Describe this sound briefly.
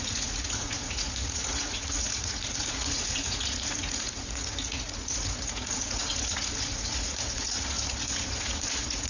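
Breadcrumb-coated paneer sticks deep-frying in hot oil in a steel kadhai: a steady sizzle full of small crackles, with a few sharper pops.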